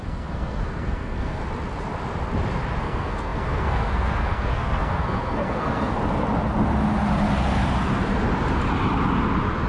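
Road traffic heard from a moving bicycle, with wind rumbling on the GoPro's microphone; the traffic grows louder about four seconds in, and a vehicle passes close a few seconds later.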